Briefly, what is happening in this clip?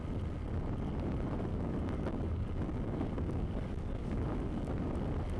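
Loud, steady wind buffeting on the microphone of a Xiaomi Yi 2K action camera moving along a road, with a low rumble of travel underneath.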